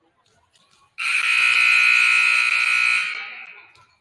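Gym scoreboard horn sounding one long, loud blast of about two seconds. It starts suddenly a second in and dies away in the hall's echo, the signal that the scoreboard clock has run out.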